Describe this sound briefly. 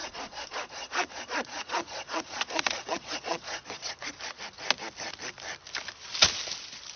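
Cheap folding hand saw cutting a dead branch in quick, uneven back-and-forth strokes, the teeth rasping through the wood; slow, laborious going.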